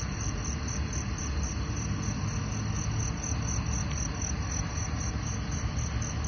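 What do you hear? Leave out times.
An insect calling steadily in the night, a high, even pulsing trill that keeps repeating without a break. A low rumble runs underneath.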